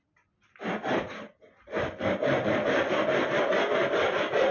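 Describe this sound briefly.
Hand saw cutting through a green bamboo pole with rapid back-and-forth strokes.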